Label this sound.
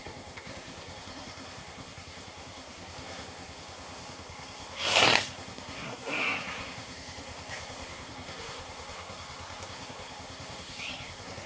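motorcycle engine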